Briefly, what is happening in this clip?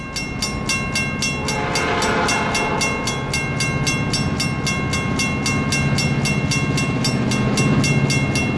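Railroad crossing bell ringing in rapid, even strokes.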